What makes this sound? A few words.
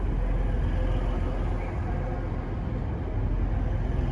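train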